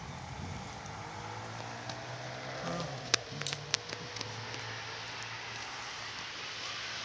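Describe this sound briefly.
Outdoor street ambience with traffic passing.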